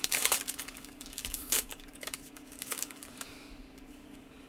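Foil trading-card booster pack wrapper being torn open and crinkled in the hands. There is a dense crackling in the first second, then scattered crinkles that die away over the last second or so.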